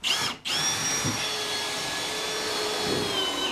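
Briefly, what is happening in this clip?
Cordless drill run into a carpeted plywood boat deck.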